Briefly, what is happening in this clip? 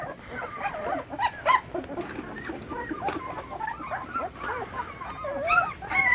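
A litter of 24-day-old puppies whimpering and squeaking, many short wavering cries overlapping one another.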